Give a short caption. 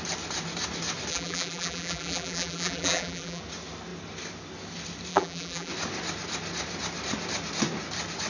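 Chef's knife rapidly slicing cucumber into thin shreds on a plastic chopping board: a fast, even tapping of the blade against the board, broken by a few short pauses and some louder knocks.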